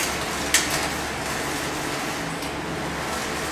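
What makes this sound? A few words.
screwdriver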